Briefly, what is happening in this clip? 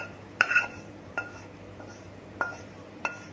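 A spatula scraping cooked oatmeal out of a non-stick pan into a bowl.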